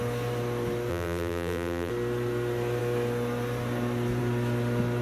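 A steady low hum with a few overtones, unchanging throughout.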